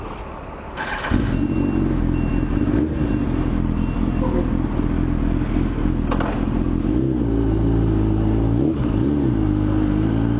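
2006 Kawasaki ZX-10R inline-four with a Two Brothers Racing M-2 VALE exhaust (cat delete) starting up about a second in, then idling steadily. Toward the end the revs rise and fall a few times as the bike pulls away.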